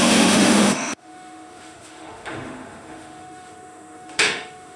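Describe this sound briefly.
Gouge cutting a spinning walnut blank on a wood lathe: a rough, steady shearing over a low hum.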